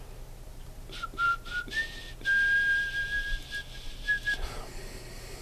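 A man whistling: a few short notes, then one long steady note held for about two seconds, with a few faint clicks near the start.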